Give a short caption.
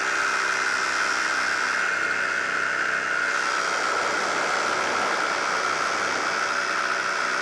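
Paramotor engine and propeller running steadily in flight: a loud, even drone with a high-pitched whine on top.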